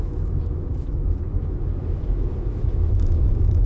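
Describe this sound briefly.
Steady low driving rumble of a 2021 Subaru Forester Sport, a mild-hybrid 2.0-litre e-BOXER with CVT, under way: road, tyre and engine noise, swelling a few times.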